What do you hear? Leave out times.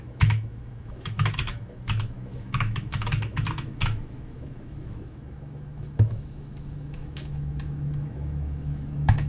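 Typing on a computer keyboard.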